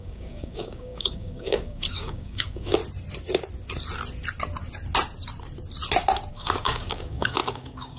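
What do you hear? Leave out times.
Close-miked biting and chewing of a small, crispy, orange snack: many sharp crunches at irregular intervals, with softer chewing between them.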